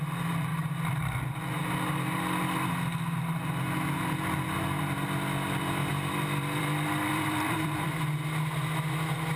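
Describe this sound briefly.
Formula Basic single-seater race car engine running hard at racing speed, heard onboard. Its pitch holds or slowly climbs, with several brief drops and recoveries along the way.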